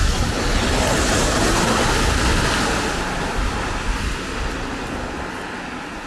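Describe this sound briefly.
A small kei car drives past.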